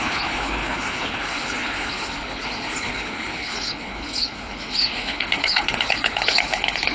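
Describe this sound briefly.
White storks bill-clattering at the nest as one adult relieves the other, the pair's greeting at a nest changeover.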